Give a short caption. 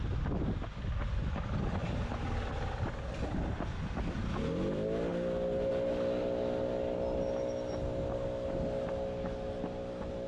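Rumbling traffic and wind noise.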